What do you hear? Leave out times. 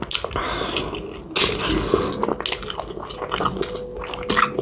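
Close-up wet chewing and lip smacking of a person eating soft, lightly salted ivasi herring with her fingers.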